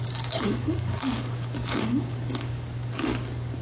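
A person chewing a mouthful of whole edible bugs, their shells giving several sharp crunches at an uneven pace, roughly one every half second to second.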